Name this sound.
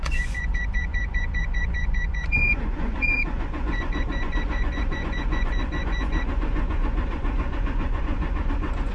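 warning buzzer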